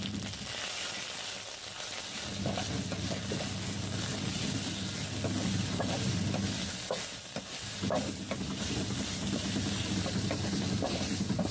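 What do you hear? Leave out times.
Spice paste sizzling as it fries in oil in a metal pan, while a wooden spatula stirs and scrapes it, with scattered taps of the spatula on the pan.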